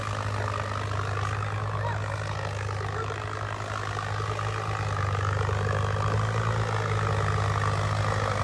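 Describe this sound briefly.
Massey Ferguson 8055 tractor's diesel engine running steadily with a deep, even note, working under a heavy pulling load.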